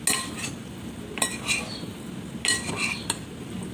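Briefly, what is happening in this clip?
A metal spoon and a plastic spatula stirring and tossing chunky chicken potato salad in a glass bowl: a soft, wet rustle of the food.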